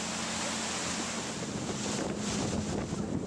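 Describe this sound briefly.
A motor boat under way: a steady low engine hum under the rush of water.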